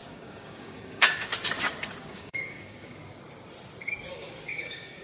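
Loaded barbell racked onto a monolift's hooks after a squat. It gives a loud metal clank about a second in, then the plates and bar rattle and ring for about a second.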